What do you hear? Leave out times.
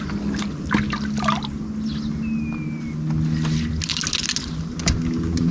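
Water trickling and sloshing beside an inflatable pontoon fishing boat as a landing net and the catch are handled at the waterline.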